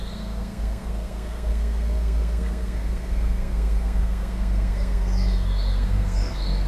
Abergavenny, UK - Garden Birds first thing in the morning
Recorded with LOM Mikro USI's, and a Sony PCM-A10.